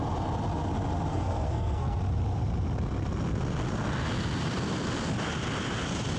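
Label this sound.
wind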